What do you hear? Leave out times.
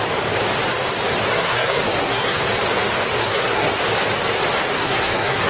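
Roar of a big Colorado River rapid: a steady, loud rush of crashing whitewater.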